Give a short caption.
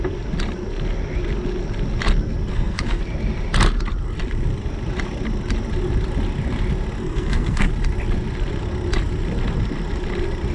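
Bicycle rolling along a paved trail: a steady rumble of tyres on asphalt and wind on the action camera's microphone.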